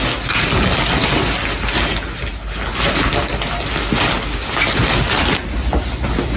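Two Norwich terrier puppies tussling over a toy in a white fabric cat play tunnel: irregular rustles of the tunnel and scuffles on the carpet.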